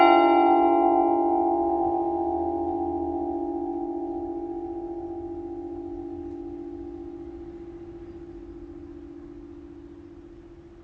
Pl. Faidherbe, Bapaume, France - Carillon de l'hotel de ville de Bapaume
Bapaume (Pas-de-Calais)
Carillon de l'hôtel de ville
ritournelles automatisées